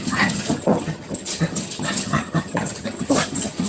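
Small dog play-fighting with a cat on a hardwood floor: irregular scuffling and clicks of claws and paws on the wood, with brief sounds from the dog.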